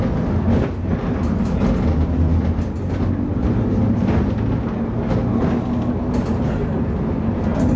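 Vintage wooden tram running, heard from inside the car: a steady low rumble and motor hum, with irregular clicks and rattles along the way.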